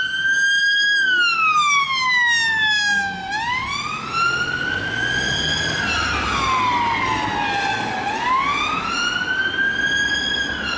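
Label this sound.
police siren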